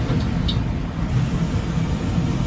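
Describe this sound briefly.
1957 Chevrolet Task Force 3800 tow truck's 283 cubic-inch V8 pulling the truck away through its four-speed manual gearbox.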